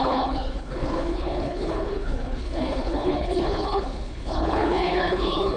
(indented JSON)
{
  "title": "埔里國小, Puli Township - Vocal exercises",
  "date": "2016-05-19 08:26:00",
  "description": "Students Choir, Vocal exercises",
  "latitude": "23.97",
  "longitude": "120.97",
  "altitude": "450",
  "timezone": "Asia/Taipei"
}